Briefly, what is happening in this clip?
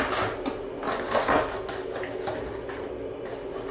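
A cardboard trading-card hobby box being opened by hand and its foil-wrapped packs pulled out onto a table: rustling and scraping of cardboard and foil, with a few sharp knocks.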